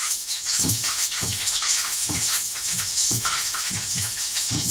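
Breaded chicken drumsticks frying in hot sunflower oil in a pan, the oil sizzling steadily, with a few soft knocks from a drumstick being turned in a bowl of flour.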